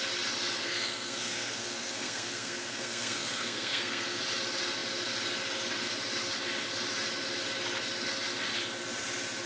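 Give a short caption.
Wood lathe running with a steady motor hum while something held by hand is rubbed against the spinning fir tool handle, giving a steady friction hiss.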